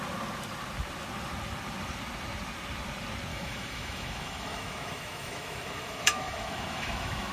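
Whole baby brinjals deep-frying in groundnut oil in a wide metal pan: a steady sizzle of bubbling oil over a low rumble, with one sharp clink of the steel ladle against the pan about six seconds in.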